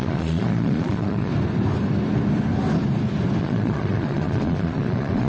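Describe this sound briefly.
Steady road noise of a car driving at speed, heard inside the cabin: tyre and engine rumble.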